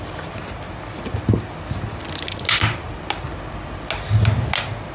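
Vintage Rolex 60.01.2 watch box being handled and its hinged lid opened: a series of sharp clicks and light knocks, the loudest about two and a half seconds in, with a brief rustle just before it. The box gives a slight click when opened, put down to its age.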